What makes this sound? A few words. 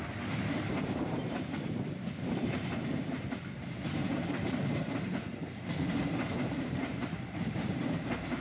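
train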